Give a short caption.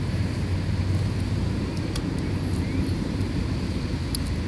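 Steady low rumble of outdoor background noise, with a few faint small clicks from a camera being handled.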